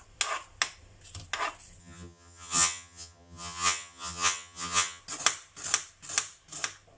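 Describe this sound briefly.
A knife dicing an onion on a plastic cutting board.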